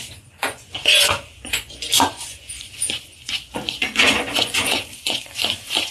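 Cake batter being mixed by hand in a mixing bowl: a utensil clinks and knocks against the bowl, with two louder knocks about a second and two seconds in, then settles into regular stirring strokes about three a second.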